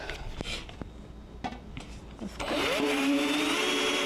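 A few clicks, then about two and a half seconds in a cordless drill's motor spins up with a rising whine. It settles into a steady run as a pointed twist bit bores into a thin metal plant pot, with a loud grinding hiss over the motor hum.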